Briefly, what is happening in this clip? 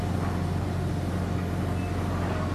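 A cargo ship's diesel engine running steadily under way, a constant low hum with an even rushing noise of wind and water over it.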